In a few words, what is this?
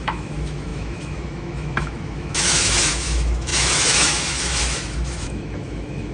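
room tone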